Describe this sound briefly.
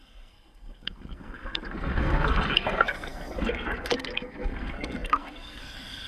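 Scuba diver breathing through a regulator underwater.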